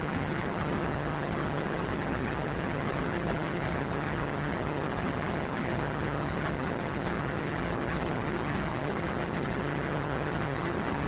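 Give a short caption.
Loud, steady wind noise buffeting a vehicle-mounted camera's microphone at highway speed, with a steady engine drone beneath it.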